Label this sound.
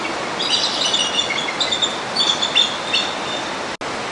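bird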